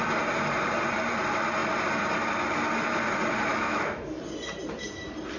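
Electric espresso grinder running steadily as it grinds coffee beans into a portafilter, then cutting off about three and a half seconds in.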